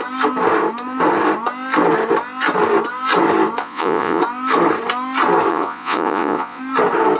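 Electric immersion blender puréeing beetroot mash in a pot. Its motor pitch sweeps up and drops back about twice a second as the blade is worked through the mash.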